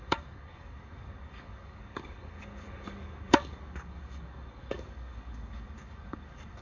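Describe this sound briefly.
Tennis rally in singles play.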